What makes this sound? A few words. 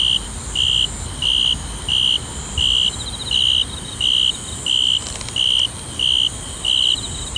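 cricket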